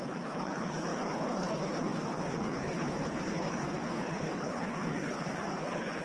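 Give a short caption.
Ocean surf breaking on a sand beach, a steady rushing noise without a break.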